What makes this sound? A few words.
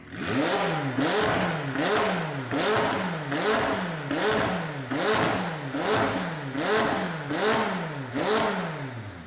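car exhaust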